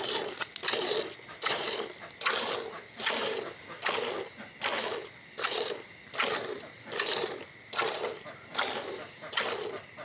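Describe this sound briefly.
Hand-milking a buffalo.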